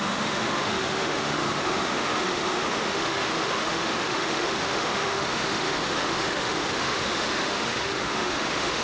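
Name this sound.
sawmill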